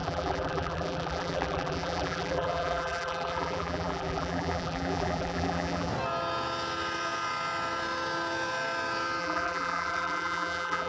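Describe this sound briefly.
Diesel locomotive horn sounding for a grade crossing.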